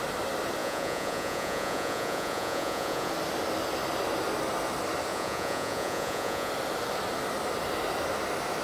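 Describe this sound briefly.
Handheld hair dryer running steadily, blowing air over a freshly painted box lid to dry the acrylic paint.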